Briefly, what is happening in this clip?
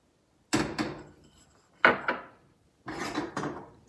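Stainless-steel cookware being handled on a gas hob.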